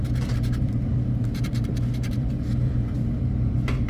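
Scratch-off lottery ticket being scraped with a hand-held pen-like tool: a quick run of short, repeated scratching strokes as the coating comes off the number spots, over a steady low hum.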